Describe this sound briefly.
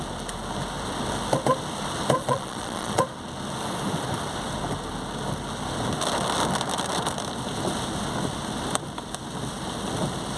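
Heavy rain pouring onto a moving car, heard from inside the cabin as a steady wash of noise.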